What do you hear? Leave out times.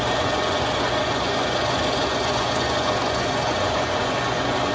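Bridgeport manual vertical milling machine running with a steady hum and whine.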